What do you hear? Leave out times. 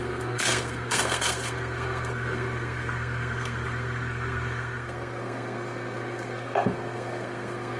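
Metal kitchenware clinking and clattering.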